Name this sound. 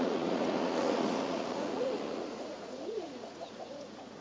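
ocean wave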